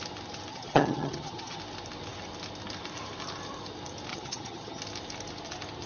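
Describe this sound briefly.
Butter melting in hot oil in a stainless steel pot, sizzling with a steady fine crackle.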